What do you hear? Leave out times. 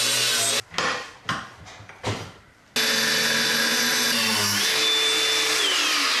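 Angle grinder cutting through welded-on mild steel in two runs.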